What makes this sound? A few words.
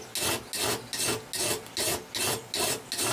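metal file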